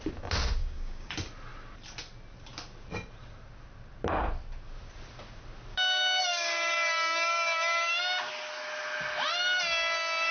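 Small wooden blocks knocked down onto a wooden bench top, several sharp knocks. Then, about halfway through, a Makita KP180DZ cordless electric hand planer starts running with a steady high whine. Its pitch drops away and climbs back a few times as it cuts a small block.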